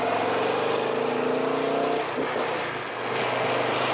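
Motorcycle engine accelerating, its pitch rising for about two seconds and then falling away, with wind and road noise.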